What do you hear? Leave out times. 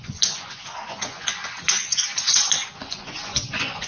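A long-tailed macaque chewing crisp food, giving off irregular sharp crunches and clicks.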